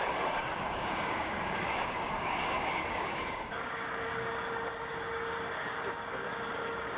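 A train with wagons and fire-train tank cars rolling past on the rails, a dense steady rumble and clatter of wheels. About three and a half seconds in it cuts to a fire train's water cannon spraying, a steady rushing noise with an engine hum and a held tone.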